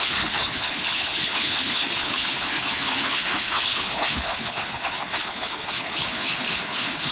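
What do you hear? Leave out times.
High-pressure steam car washer's spray lance blasting steam.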